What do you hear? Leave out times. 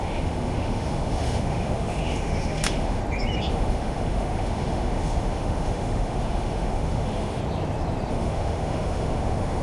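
Open-air lakeside ambience.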